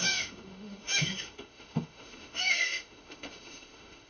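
Newborn goat kid bleating three times, high-pitched and wavering, each call under half a second.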